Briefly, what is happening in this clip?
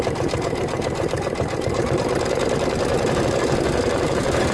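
Embroidery machine stitching out a design, the needle running fast and evenly.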